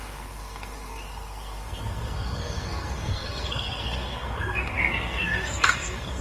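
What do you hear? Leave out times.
Songbirds chirping and trilling in the woodland, faint.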